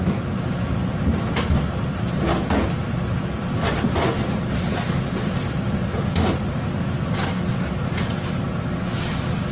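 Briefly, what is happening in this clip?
Large pot of chicken baeksuk at a rolling boil, bubbling steadily. A few sharp knocks stand out.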